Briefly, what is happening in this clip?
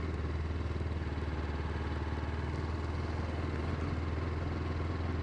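TVS Apache RR 310's single-cylinder engine running while the bike is ridden slowly. Its note holds steady.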